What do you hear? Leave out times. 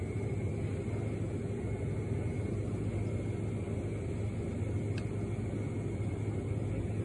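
Steady, unchanging low machine hum of café equipment, with a few faint ticks.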